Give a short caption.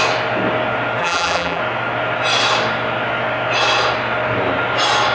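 A man breathing hard from the exertion of a high-intensity leg-press set.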